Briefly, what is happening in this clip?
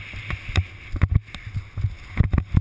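Snowboard sliding and carving over spring snow, a steady rushing scrape of the base and edges on the snow.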